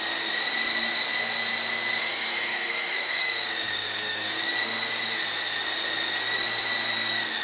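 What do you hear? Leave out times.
Coaxial RC mini helicopter's electric motors and rotor blades whining steadily in flight, the pitch wavering slightly.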